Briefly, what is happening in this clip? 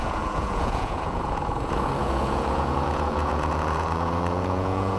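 Rotax Micro Max 125 cc two-stroke kart engine at racing speed. Its pitch drops into each corner and climbs again on the straights, several times over, above a steady low rumble.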